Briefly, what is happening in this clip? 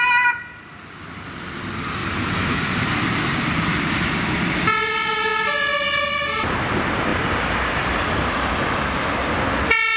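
Fire engines and an ambulance pulling away, their diesel engines running with road noise.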